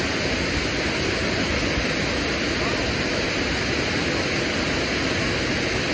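Steady rushing of fast water flowing out below a dam, with no break.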